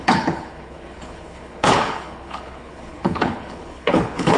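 Plastic trim clips and panel being pried loose by hand and tool: several sharp plastic clicks and knocks, the loudest about one and a half seconds in and a quick pair near the end.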